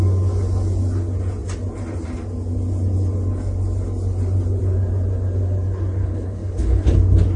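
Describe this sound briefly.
Lift car travelling up, a steady low rumble of the ride.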